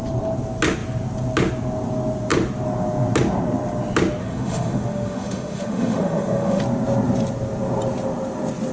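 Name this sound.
nailing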